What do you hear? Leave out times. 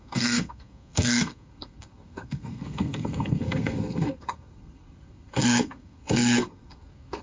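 Märklin V60 model locomotive chassis with its shell off.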